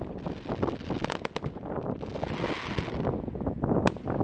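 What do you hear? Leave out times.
Fireworks display: aerial shells bursting in a quick irregular string of bangs and crackles over a steady low rumble.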